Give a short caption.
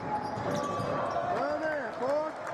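A basketball being bounced on a hardwood court in a large hall, with repeated sharp knocks over a noisy crowd background.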